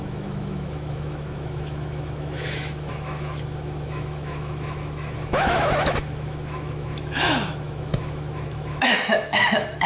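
A person coughing and sputtering after a mouthful of very spicy ramen: one harsh cough about halfway through, a smaller one soon after, then a quick run of coughs and throat-clearing sounds near the end. A steady low hum sits under it and drops away shortly before the last coughs.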